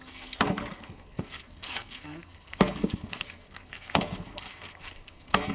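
Leveraxe splitting axe striking a block of green elm four times, sharp chops one and a half to two seconds apart; at nearly each strike the blade splits the wood and comes loose rather than sticking.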